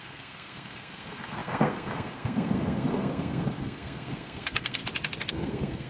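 Steady rain with a rolling rumble of thunder that swells about two seconds in and dies away over a few seconds. A quick run of faint clicks comes near the end.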